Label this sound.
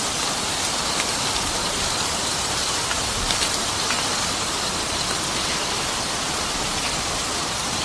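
rain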